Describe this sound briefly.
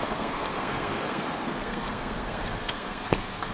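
Mercedes-Benz S-Class saloon driving slowly past at parking speed.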